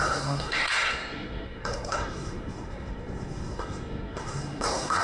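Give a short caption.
Light metallic clicks and clinks as chrome wall cover plates are handled and pushed onto a shower mixer's wall connectors.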